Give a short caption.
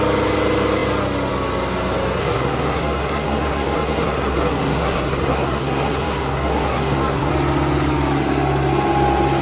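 Two diesel tractor engines, a Kubota and a New Holland, running hard at full throttle under heavy load as they pull against each other in a tug-of-war.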